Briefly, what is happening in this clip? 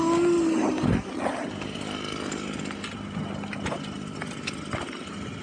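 A small engine running steadily.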